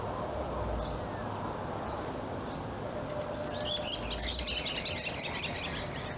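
Lesser finches calling: a couple of short high chirps a little over half a second in, then a quick run of high twittering notes lasting about two and a half seconds from about three and a half seconds in, over a steady low background hum.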